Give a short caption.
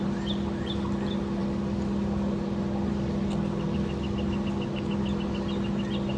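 A steady low mechanical hum, with a songbird singing several times over it: short groups of high chirps and a fast high trill.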